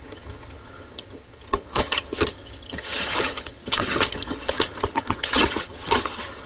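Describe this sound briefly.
Scissors slitting clear packing tape along a cardboard box, with tape tearing and cardboard flaps being pulled open. Irregular scraping and rustling with scattered sharp clicks.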